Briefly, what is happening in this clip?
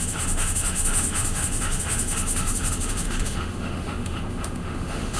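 A dog panting with a fast, steady rhythm. Under it is the faint scratch of a felt-tip marker on paper.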